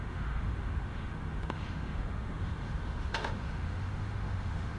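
A putter taps a golf ball with a faint click, and a little over a second and a half later the ball drops into the cup with a sharper clatter, holing a birdie putt. A steady low rumble runs underneath.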